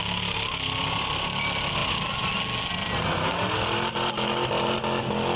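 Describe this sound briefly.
V8 demolition derby car engine revving hard while its tyres spin in a smoky burnout, the engine note rising and falling.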